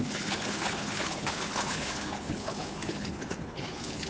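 Water splashing and sloshing beside a boat's hull over a steady hum from the boat's machinery, with scattered sharp knocks and clicks.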